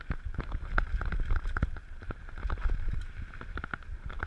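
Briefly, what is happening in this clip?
Mountain bike descending a dirt trail: tyres running over dirt and stones with frequent irregular rattles and knocks from the bike on bumps, over a steady low rumble of wind on the camera microphone.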